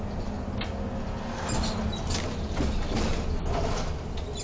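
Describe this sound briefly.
Irisbus Crossway LE 12M bus heard from the driver's cab.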